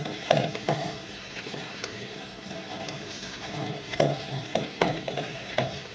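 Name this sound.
vegetables into pot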